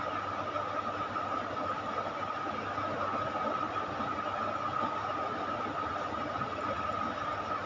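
Steady background noise: an even hiss and rumble with a constant high-pitched whine running through it.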